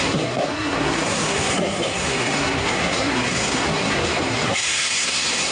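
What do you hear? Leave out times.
A JR Freight container train, hauled by an EF210 electric locomotive, rolling very slowly past.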